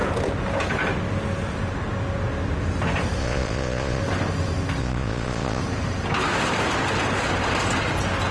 Sec., Huanhe W. Rd., Banqiao Dist., New Taipei City - The construction site
The construction site, Traffic Sound
Zoom H4n +Rode NT4